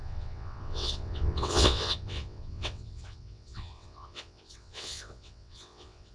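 A person eating noodle soup close to the microphone: chewing and mouth sounds, loudest about one and a half seconds in, followed by scattered small wet clicks.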